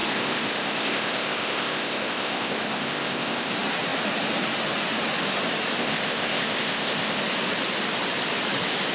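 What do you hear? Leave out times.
Steady rush of the Misol-Ha waterfall, a hiss of falling water that grows slowly louder.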